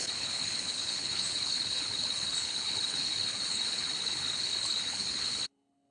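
Insects chirring in a steady, high-pitched drone over a general outdoor hiss, with faint short chirps about once a second. The sound cuts off suddenly about five and a half seconds in.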